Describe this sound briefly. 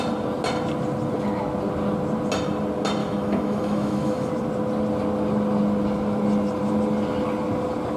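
A steady mechanical hum, holding several fixed tones.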